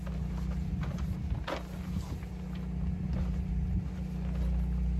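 A steady low mechanical hum runs under light rustling of the tarp shed door and a few soft clicks as its bungee cord ties are handled.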